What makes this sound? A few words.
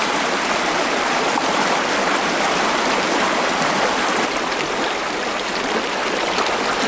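stream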